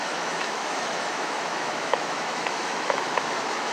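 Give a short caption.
Steady rushing of a large waterfall and white-water river, the Great Falls of the Passaic, heard from above.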